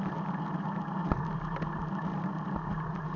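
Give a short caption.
Motorcycle engine idling steadily, with a few sharp ticks of raindrops striking the camera.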